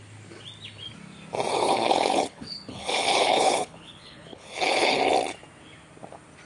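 Three slurping sips of a hot Horlicks drink from a mug, each just under a second long, with short pauses between.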